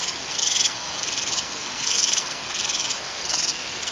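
A night chorus of small calling animals: a steady rhythm of short, high, buzzy pulses, about one and a half a second, alternating stronger and weaker, over a background hiss.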